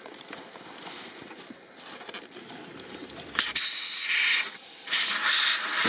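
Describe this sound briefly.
Air hissing out of a large off-road tyre as its valve stem is pressed to deflate it, in two pushes with a short break between; the tyre is being aired down to a lower pressure for off-road driving.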